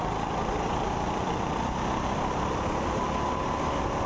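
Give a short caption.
Honda four-stroke engine of a rental go-kart running under load, heard from the driver's seat.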